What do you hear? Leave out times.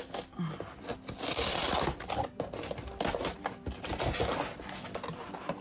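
Small blue pen-style cutter slicing packing tape on a cardboard box, with scraping, tearing and rustling of the cardboard.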